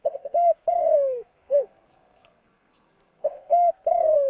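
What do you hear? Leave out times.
Spotted dove cooing: eight repeated phrases, each a couple of short coos, a longer coo falling in pitch and a short closing coo.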